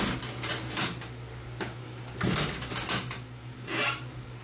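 Metal hood latches on a mini Jeep being flipped open and the hood handled: a series of sharp metallic clicks and clanks.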